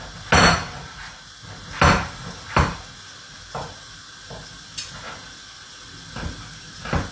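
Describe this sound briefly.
Kitchen knife cutting guanciale on a wooden cutting board.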